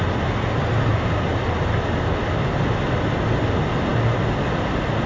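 Steady rush of water pouring through a mat-racer water slide's run-out lanes, close to the microphone.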